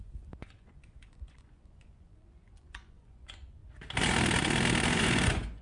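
Pocket bike's small two-stroke engine revved up very loud for about a second and a half, starting about three and a half seconds in, then dropping back. It makes the noise the owner took for a failed bearing; the cause turned out to be the four cylinder bolts, which had worked loose.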